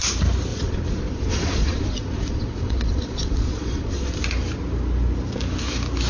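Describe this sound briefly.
Handling noise from small objects.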